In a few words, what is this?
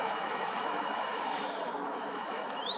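street ambience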